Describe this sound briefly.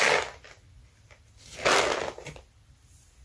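Plastic cat-treat tub being handled to hand out treats.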